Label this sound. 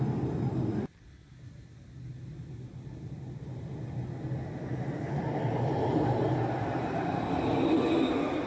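tram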